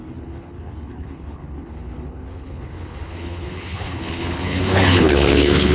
Jacksons Ln, Scarborough, UK - Gold Cup 2020 ...
Gold Cup 2020 ... Twins qualifying ... Monument Out ...